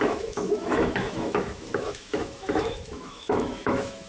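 Wooden spatula scraping and tapping on a nonstick frying pan, stirring minced garlic that sizzles lightly in oil. The strokes come one after another, with two sharper knocks about three and a half seconds in.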